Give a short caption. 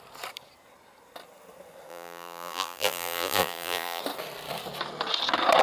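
Skateboards rolling over hard ground, with repeated sharp clacks of tails popping and boards landing or hitting the ground.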